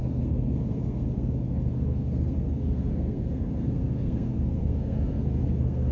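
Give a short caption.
Passenger train running along the track, heard from inside the air-conditioned carriage: a steady low rumble with a constant hum.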